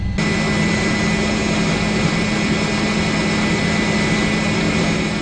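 Steady helicopter engine noise: a low drone with a thin steady whine on top, which grows fuller and a little louder about half a second in.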